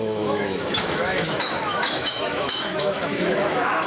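Cutlery and crockery clinking several times, with short high ringing tones, among voices.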